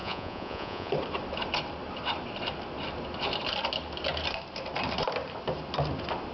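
Irregular small metallic clicks and taps as a wrench works the fitting and the copper oil line to the nozzle is unscrewed from the oil burner's pump and pulled free.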